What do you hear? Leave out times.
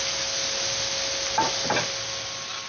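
Hamburger patties and bacon sizzling on the hot steel of a Blackstone flat-top griddle: a steady frying hiss.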